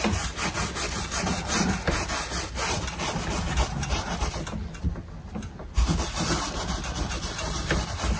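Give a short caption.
Paper towel rubbing at thinned burnt-sienna oil paint in quick, faint strokes.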